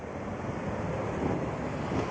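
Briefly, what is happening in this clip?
Road traffic noise over a steady rumble.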